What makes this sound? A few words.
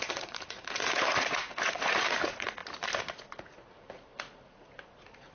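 packaging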